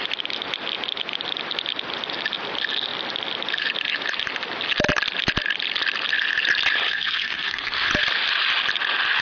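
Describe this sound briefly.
Underwater sound heard through a submerged fishing camera: a dense, steady crackling and popping.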